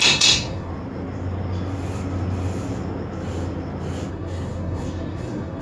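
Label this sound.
razor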